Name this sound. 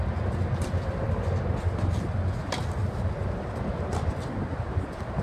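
tennis racket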